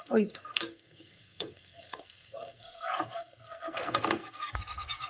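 A spatula scraping and rubbing against a nonstick tawa as it loosens the edge of an egg dosa, with faint sizzling. A short dull low thump comes about four and a half seconds in.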